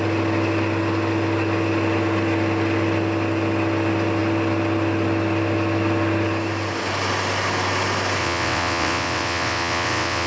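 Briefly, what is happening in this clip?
Vögele Super 1502 wheeled asphalt paver running steadily while laying asphalt, its diesel engine droning.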